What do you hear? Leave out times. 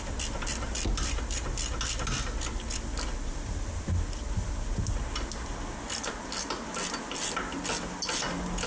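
Ratchet wrench clicking as it backs out a loosened rear brake caliper bracket bolt.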